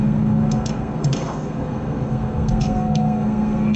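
Computer mouse and keyboard clicks: a handful of short, scattered clicks, several in quick pairs, over a steady low hum.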